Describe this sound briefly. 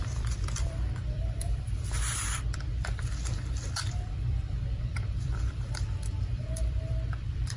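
Small clicks, scrapes and rustles of gloved hands working a precision screwdriver and handling small parts inside an opened laptop, with a few brief louder rustles, over a steady low hum.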